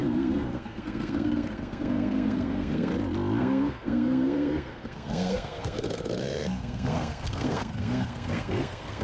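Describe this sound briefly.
Dirt bike engine revving up and falling back again and again while being ridden along a trail, with clattering knocks from the bike over rough ground.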